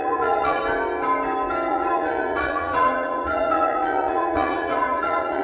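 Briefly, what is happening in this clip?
Church bells rung in changes: a ring of eight tower bells, most of them cast by John Warner and Sons in the 1880s, striking one after another in a steady, even rhythm with a mellow tone.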